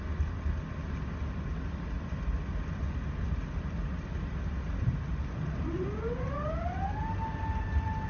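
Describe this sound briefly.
Steady low rumble in the cabin of an Airbus A380 taxiing, its engines and wheels heard through the fuselage.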